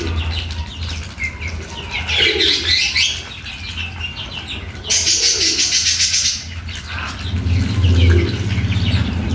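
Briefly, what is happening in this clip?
Young ducks and chickens feeding together at a bowl of wet mash: rapid dabbling and pecking of bills in the feed.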